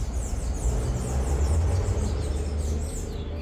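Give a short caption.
Small birds chirping and calling on and off over a steady low rumble.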